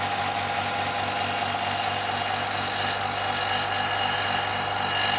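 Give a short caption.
Small electric vacuum pump running steadily with a deep, even hum and a fast pulsing, pulling suction for a vacuum filtration through a Büchner funnel.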